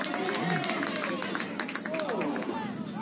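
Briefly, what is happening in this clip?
Field sound of a rugby match: distant players' shouts and calls, rising and falling in pitch, with scattered light knocks and ticks.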